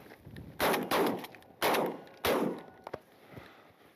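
Three shotgun shots, the second about a second after the first and the third quickly after that, each trailing off briefly; the shots miss, with no duck down.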